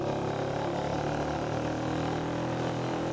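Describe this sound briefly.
Small 125 cc motorcycle engine running steadily while riding, with wind rushing over the microphone.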